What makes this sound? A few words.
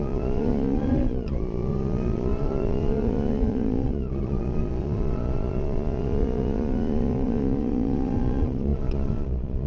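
car engine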